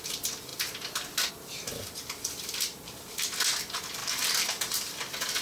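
Clear plastic shrink wrap crinkling and crackling as it is peeled off a Blu-ray box set, in irregular crackles that grow busier from about halfway through.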